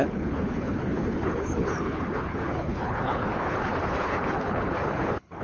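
Steady rushing wind and road noise from a moving vehicle on a hill road. It cuts out suddenly for a moment near the end.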